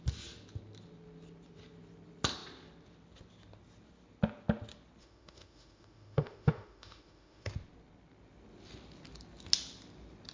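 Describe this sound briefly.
Hands handling small fingerboard parts and paper on a tabletop: scattered light clicks and taps with short bursts of paper rustling.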